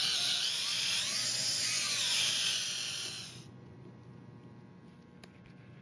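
Dental drill whining at a high pitch, wavering up and down, for about four seconds, then stopping abruptly.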